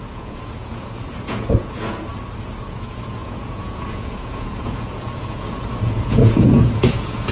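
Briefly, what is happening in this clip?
A metal ladle clanks and scrapes against a steel wok of fried rice.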